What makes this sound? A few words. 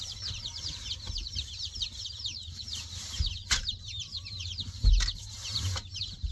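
chicks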